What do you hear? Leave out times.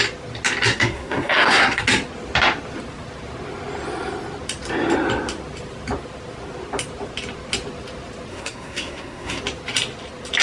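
Scattered clicks and clinks of an Allen key and small metal bolts and fittings being handled while parts are undone on a Creality CR-10 3D printer's frame.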